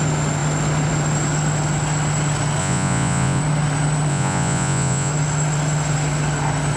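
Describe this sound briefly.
Sakpattana KM-D 4.1 rice combine harvester cutting and threshing rice, its 225 hp turbocharged engine running steadily with a constant deep drone. A thin high whine sits above it.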